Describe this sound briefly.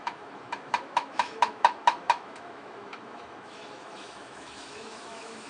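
Boondi frying.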